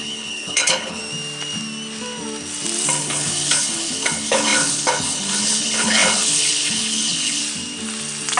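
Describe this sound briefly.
Butter sizzling and crackling in steel egg rings in a hot cast-iron pan over a braai fire.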